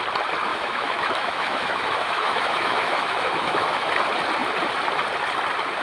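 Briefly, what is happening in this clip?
Many fish thrashing and splashing together at the surface of shallow, muddy water, a dense continuous rush of splashing.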